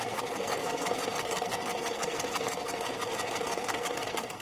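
White domestic all-metal mechanical sewing machine running at speed, stitching through four layers of vinyl. A fast, even clatter of stitches sits over a steady motor hum, and it stops abruptly near the end.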